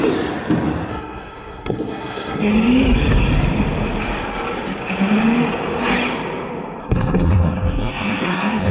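RC monster truck driving hard on a concrete floor: its motor revs up and down in short bursts, with tyre noise and a few knocks and scrapes as it wheelies, lands and tips over.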